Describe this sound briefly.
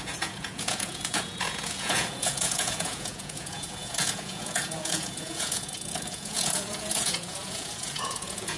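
Trek 1.2 Alpha road bike's 9-speed Shimano Tiagra drivetrain worked by hand on the stand: chain running over the cassette and chainrings with repeated sharp clicks from gear changes and the freewheel.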